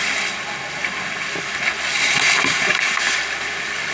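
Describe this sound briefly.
Wind on the microphone and choppy water splashing around a small boat in a steady wash.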